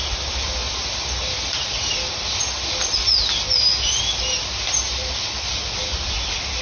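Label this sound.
pruning scissors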